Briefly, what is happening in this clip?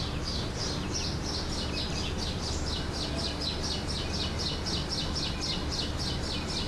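Birds chirping over a steady low background hum.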